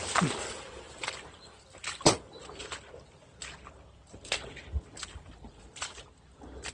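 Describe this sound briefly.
Footsteps wading through a shallow, fast brook, each step a sharp splash, over the steady trickle of the stream.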